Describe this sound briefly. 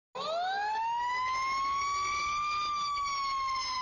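Federal Q2B mechanical fire siren on a fire engine winding up.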